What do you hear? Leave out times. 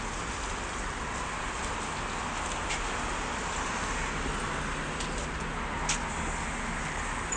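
BKM 321 trolleybus close by, with a steady hum and street noise.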